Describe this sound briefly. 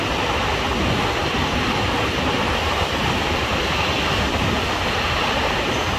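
A light-rail train at a station platform.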